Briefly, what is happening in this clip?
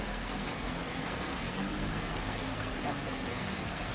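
Shallow river running over rocks, a steady rush of water.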